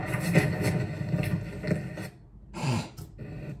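Hurried footsteps with rubbing, scuffling noise as a man runs off. The noise cuts off abruptly a little over two seconds in, and a brief low voice sound follows near the end.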